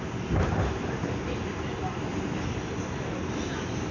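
R142 subway car running along the track, a steady low rumble with one sharp thump about half a second in.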